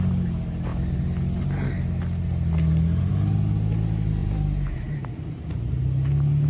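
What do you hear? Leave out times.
Jeep engine running on a gravel trail, its pitch rising and falling again and again as it revs and eases off, with a few clicks and knocks in the later part.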